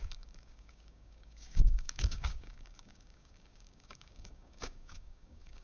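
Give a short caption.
Thick purple slime with clay mixed in being stretched, folded and pressed by hand, giving off small crackles and pops as trapped air bursts.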